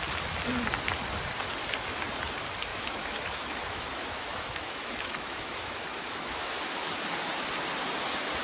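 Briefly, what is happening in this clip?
Steady even hiss with scattered faint clicks, the rolling and wind noise of a mountain bike ride picked up by a camera on the move.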